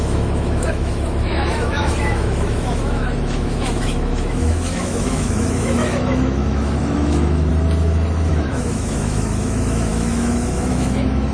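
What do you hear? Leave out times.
Dennis Trident 2 double-decker bus engine heard from inside the saloon, droning as the bus drives along.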